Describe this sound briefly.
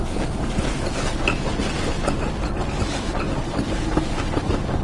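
A person biting into a fresh lettuce wrap and chewing it with the mouth close to the microphone.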